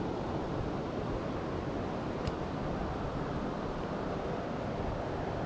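Steady rush of a river running over rocks and rapids.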